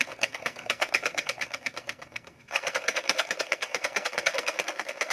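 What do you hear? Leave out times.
Hand whisk beating dalgona coffee mixture in a bowl, the whisk clicking quickly and steadily against the bowl's sides.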